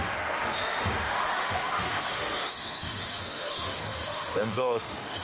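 Basketball being dribbled on a hardwood court: repeated low thuds of the ball bouncing as play moves upcourt, with a brief shout about five seconds in.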